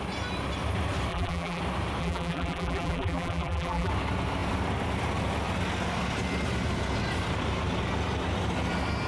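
Heavy diesel truck engines running as a DAF tractor unit and the trucks behind it pull out slowly in a line: a steady, deep engine sound that holds at one level throughout.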